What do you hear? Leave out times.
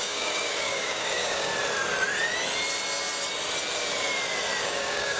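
A Chicago Electric sliding compound miter saw starts up with a fast rising whine.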